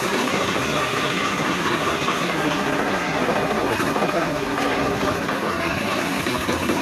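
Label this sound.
tractor engine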